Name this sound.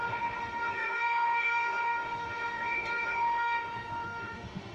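train horn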